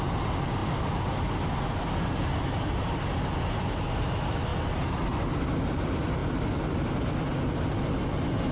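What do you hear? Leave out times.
Helicopter engine and rotor noise heard from inside the cabin during flight.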